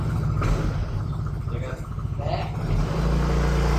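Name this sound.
motorcycle engine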